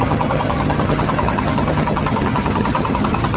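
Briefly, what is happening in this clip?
A 25 hp single-cylinder Chinese diesel engine running steadily, driving the air compressor that airlifts water out of a well. Air and muddy water splash from the discharge hose into the bin.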